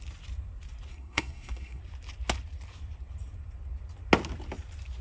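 Hand trowel digging into raised-bed soil while a seedling is unpotted: three sharp taps, the loudest near the end, over a low steady rumble.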